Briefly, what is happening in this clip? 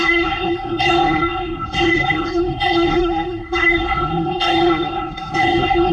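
Swinging bronze church bells, cast in 1918 by Ulrich & Weule and tuned e'' and a'', ringing for the evening Angelus and the death knell. The strokes come in a steady, overlapping run.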